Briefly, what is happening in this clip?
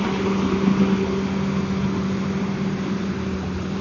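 Komatsu WA320 wheel loader's diesel engine running steadily as it works a dump truck.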